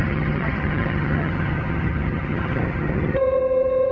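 Boat's engine running under steady wind noise. About three and a half seconds in, a horn sounds one long, steady blast.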